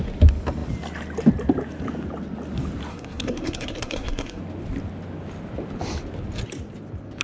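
Sounds of movement aboard a small fiberglass fishing boat: scattered knocks and clicks of gear and hands on the hull, over a low steady hum.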